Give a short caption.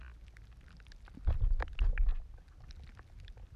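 Underwater sound picked up by a camera following a trolled lure.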